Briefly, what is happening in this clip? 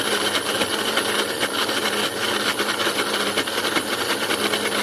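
Magic Bullet blender motor running loud and steady while it purees corn kernels into a thick batter.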